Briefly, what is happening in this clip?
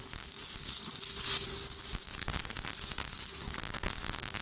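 Stick (MMA) welding arc crackling and sizzling steadily as a fillet weld is run on 4 mm flat steel with a 2.4 mm electrode at 130 A from a Stahlwerk AC/DC 200 Puls inverter welder. A faint steady hum sits underneath.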